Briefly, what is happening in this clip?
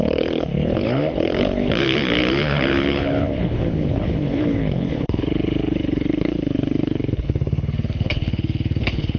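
Motocross dirt bike engine revving up and falling back again and again as it is ridden around a dirt track, heard from the rider's helmet camera.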